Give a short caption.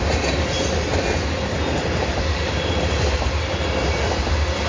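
Empty tank cars of a freight train rolling past: a steady low rumble of steel wheels on the rails.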